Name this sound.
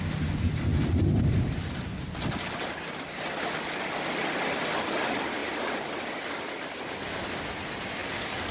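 thunderstorm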